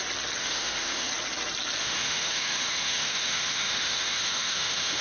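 Thin-sliced raw chicken sizzling in hot oil in a frying pan, a steady hiss. A single sharp knock comes near the end.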